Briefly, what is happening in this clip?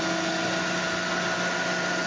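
Travaini liquid ring vacuum pump driven by a 60 hp Baldor electric motor, running steadily while pulling close to 20 inches of mercury vacuum. It makes a loud, unchanging hum with a few constant pitches over a rush of noise.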